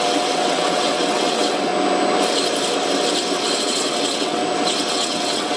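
Metal lathe taking a turning cut on a brass workpiece: the cutting tool scrapes steadily against the spinning metal over a steady machine tone, without a break.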